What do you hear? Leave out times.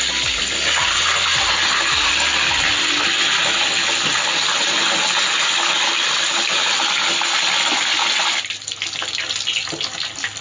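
Whole fish deep-frying in hot oil in a steel wok.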